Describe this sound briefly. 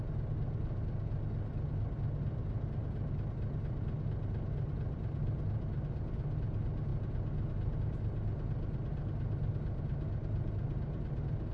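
Diesel engine of a 1997 Mitsubishi Fuso Aero Star KC-MP717P city bus running at a steady low note with no change in revs, heard from inside the passenger cabin.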